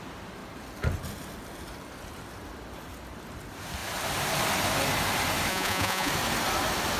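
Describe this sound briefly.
Outdoor street ambience: a steady hiss of wind on the microphone.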